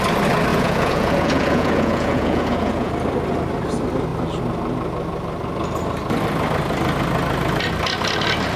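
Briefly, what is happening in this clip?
A tow truck's diesel engine idling steadily, with people talking over it at times.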